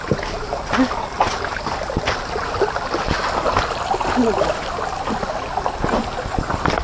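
Shallow rocky stream trickling and babbling over stones, a steady water hiss. Scattered sharp clicks and knocks stand out over it, the loudest about one and a half seconds in and near the end.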